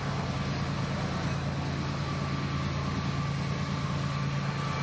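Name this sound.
diesel locomotive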